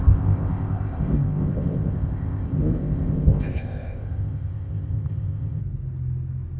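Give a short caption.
Porsche 911 flat-six engine and road noise heard inside the cabin while driving, the engine pitch rising and falling several times as the car accelerates and shifts through gears.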